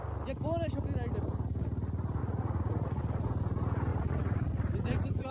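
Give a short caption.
Royal Enfield Bullet single-cylinder motorcycle engine running under way, heard from the saddle.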